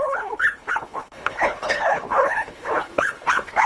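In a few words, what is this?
puppy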